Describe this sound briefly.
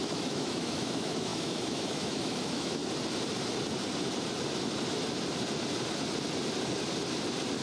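A river in flood rushing in heavy rapids: a loud, steady roar of turbulent, silt-laden floodwater pouring over rocks and a drop.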